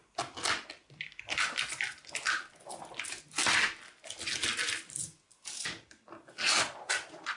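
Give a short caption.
Small magnetic balls clicking, rattling and snapping together as sheets of them are pulled apart and lifted by hand, with a stiff plastic sheet slid against them.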